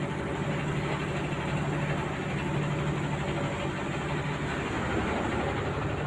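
Rice mill machinery running steadily: a loud, even mechanical din over a constant low hum and a fast low pulsing.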